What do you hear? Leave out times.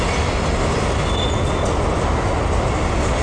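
Mixed freight train of tank cars, hoppers and autoracks rolling past: a steady rumble of steel wheels on rail, with thin high wheel squeals coming and going over it.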